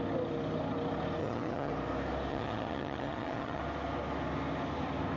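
Big diesel tractor engine running steadily, with other heavy engines around it. A deep low rumble sets in about one and a half seconds in.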